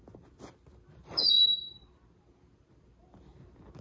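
Cockatoo gnawing a wooden chew block with its beak: faint crunches and clicks. One short, high squeak about one and a half seconds in is the loudest sound.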